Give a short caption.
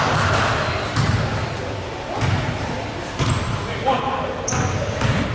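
Basketball bouncing on a hardwood gym floor during play, with many voices of players and spectators echoing in the hall.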